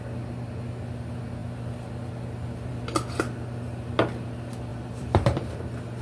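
Spice jars clicking and knocking a few times as they are handled and set down on a kitchen counter, the loudest knocks about two-thirds of the way in, over a steady low hum from an appliance or fan.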